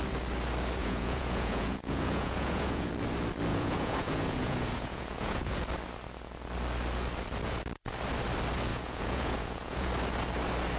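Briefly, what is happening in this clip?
Wind rush on the onboard camera's microphone mixed with the buzz of the UMX Radian's electric motor and propeller.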